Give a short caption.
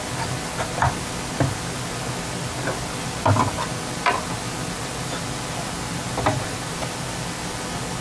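Scattered sharp clicks and light knocks of plastic circuit cards being worked out of the Apple IIe's motherboard expansion slots and handled, about seven at irregular intervals.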